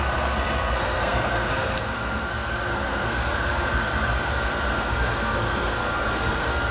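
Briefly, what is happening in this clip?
Steady hiss of lawn sprinklers spraying, with a constant mechanical hum underneath.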